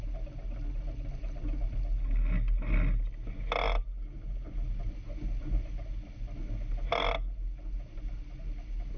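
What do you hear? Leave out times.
Wind buffeting an action camera's microphone on a moving sailboat, over water rushing and splashing along the hull.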